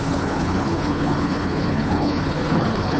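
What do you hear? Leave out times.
Steady low hum of a motor vehicle running.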